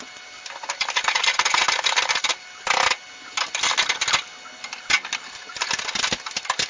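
Rapid rattling clatter of a tool working the car's sheet-metal body skin loose from its wooden door frame. It comes in several bursts of a second or more, separated by short pauses.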